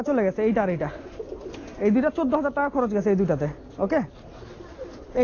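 A man speaking, with domestic pigeons cooing from nearby lofts in the background.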